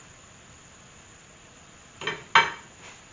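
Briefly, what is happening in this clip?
Kitchen utensils and dishes clattering.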